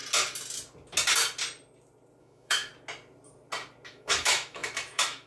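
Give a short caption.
Metal and plastic parts of a chicken plucker clinking, knocking and rattling as they are fitted together by hand.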